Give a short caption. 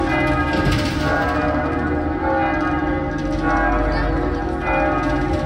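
Church bells ringing.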